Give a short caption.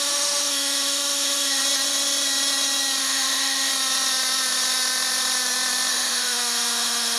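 RB Concepts C4 nitro two-stroke glow engine running at a high, steady idle on its first run while its carburetor is tuned.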